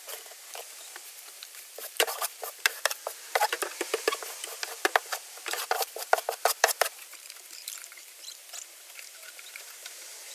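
A shovel scraping and scooping old straw and hemp bedding off a wooden coop floor, the dry litter rustling as it is tossed out. A quick run of scrapes and rustles comes from about two seconds in to about seven seconds, then it is mostly quiet with a few faint rustles.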